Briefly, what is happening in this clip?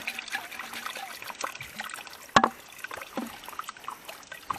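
Spring water trickling off a rock into a plastic water bottle held under it, filling the bottle.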